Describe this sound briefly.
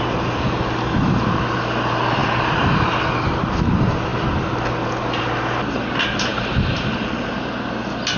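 Outdoor field ambience dominated by wind buffeting the microphone, an uneven low rumble.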